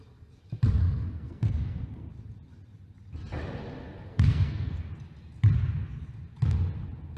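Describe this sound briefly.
Basketball bouncing on a wooden sports-hall floor.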